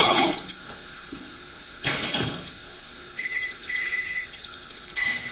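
Microwave oven being loaded and started: two clunks as the bowl goes in and the door shuts, a few short keypad beeps, then the oven starting to hum near the end.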